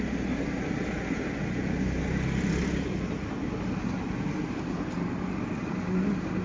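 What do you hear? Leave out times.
An engine running steadily with a low drone.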